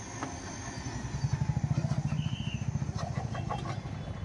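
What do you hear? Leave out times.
Street traffic noise.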